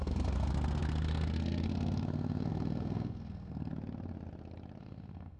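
Motorcycle engine running with a rapid pulsing exhaust note, loudest at first. It drops off sharply about two and a half seconds in, swells briefly once more, then dies away.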